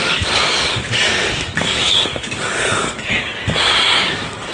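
A person breathing hard while climbing stairs, a series of short, hissing breaths about once a second, out of breath from the climb.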